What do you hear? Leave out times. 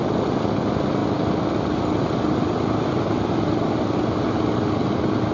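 Small fishing-boat engines running with a steady, unbroken drone.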